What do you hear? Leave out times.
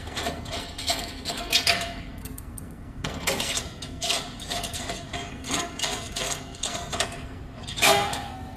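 Hand tools and loosened parts clinking and knocking against the stainless-steel shaping part of a tea bag machine as its screws are undone. Irregular clicks and taps.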